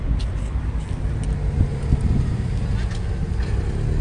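Steady low outdoor rumble, with a few faint light clicks.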